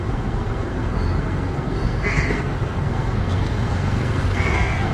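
Crow cawing twice, two short calls about two seconds apart, over a steady low rumble of street traffic.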